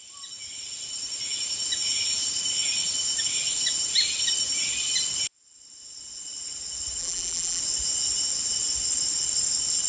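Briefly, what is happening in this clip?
Forest insects keep up a steady high-pitched shrill drone.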